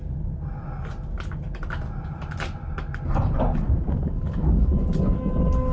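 Cabin sounds of a Kintetsu 5200 series train standing at a station: scattered clicks and knocks and a few low thumps over a low hum. Near the end a steady tone starts.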